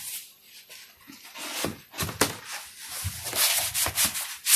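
Vinyl record jackets and a paper insert being handled: irregular rustling of paper and cardboard, with a few sharp taps, the loudest near the end.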